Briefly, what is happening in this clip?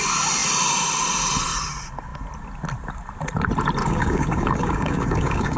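Scuba diver breathing through a regulator underwater.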